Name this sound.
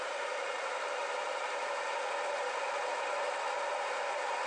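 milling machine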